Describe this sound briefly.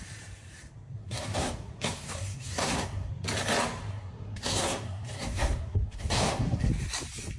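Hand tools working on masonry: repeated short scrapes and knocks at an irregular pace, over a steady low hum.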